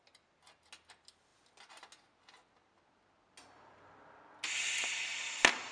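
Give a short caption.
TIG welding arc on steel spoons and butter knives.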